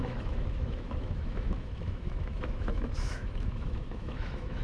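Mountain bike riding, heard through a helmet- or body-mounted camera: a steady low rumble of wind on the microphone and tyres on the trail, with a few small rattles and a short hiss about three seconds in.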